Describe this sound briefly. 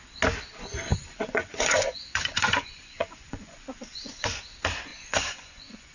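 Bamboo being worked by hand.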